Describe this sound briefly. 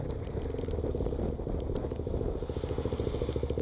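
KTM Duke motorcycle running with the baffle removed from its exhaust, giving an unbaffled, louder exhaust note. The engine note holds steady for most of the stretch.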